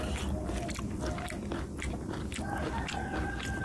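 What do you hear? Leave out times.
A person eating rice and fish curry by hand, close to the microphone: wet chewing and lip smacking with many small sharp mouth clicks, and fingers working rice on a brass plate.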